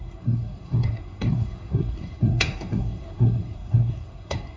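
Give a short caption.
A metal serving spoon scooping biryani rice out of a hammered metal pot and onto a plate. Three sharp clinks of spoon on pot.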